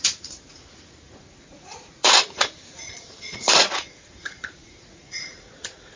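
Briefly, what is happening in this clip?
Plastic Lego bricks being pulled apart and handled.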